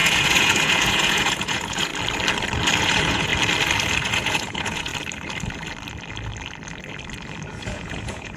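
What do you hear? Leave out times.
Old brake fluid being sucked out of a car's brake master cylinder reservoir through a thin plastic tube, giving a continuous liquid slurping and gurgling.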